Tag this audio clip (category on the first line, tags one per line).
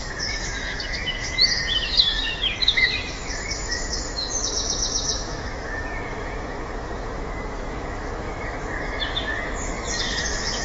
Soundscapes > Nature
soundscape
meadow
raspberry-pi
natural-soundscape
nature
phenological-recording
field-recording
alice-holt-forest